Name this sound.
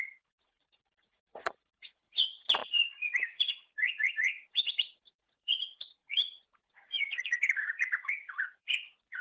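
leafbird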